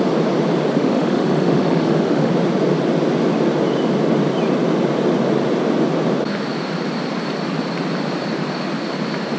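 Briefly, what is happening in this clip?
River water rushing steadily over shallow rocky riffles.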